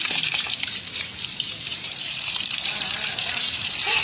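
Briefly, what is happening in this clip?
Water from a garden hose spraying and splashing onto wet concrete and into a shallow puddle: a steady hiss.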